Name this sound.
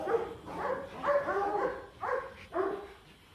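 dog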